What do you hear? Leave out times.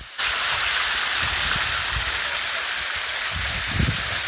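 Water spilling over sandstone rocks from a garden pond in a small artificial waterfall, a steady rushing splash.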